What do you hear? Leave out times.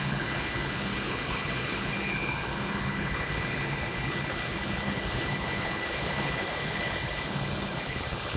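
Casadei Alu Bender Photo edge-bending machine running: a steady mechanical hum and airy blowing noise with several high, steady whining tones. It grows louder.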